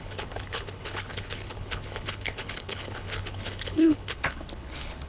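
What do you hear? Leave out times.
Close-miked eating: steady chewing and crunching of stir-fried pork and raw green onions.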